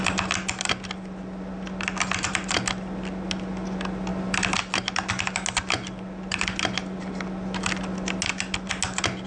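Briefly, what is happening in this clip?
Typing on an E-Yooso Z11t one-handed mechanical keypad with stock Huano Red linear switches. Runs of rapid keystrokes are broken by short pauses, with a steady low hum underneath.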